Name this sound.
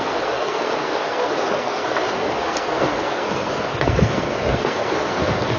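stream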